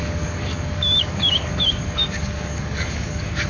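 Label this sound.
dog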